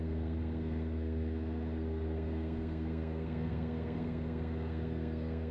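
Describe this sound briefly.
Single-engine light airplane's piston engine and propeller running steadily at takeoff power through lift-off and the initial climb, heard from inside the cockpit as a loud, even drone.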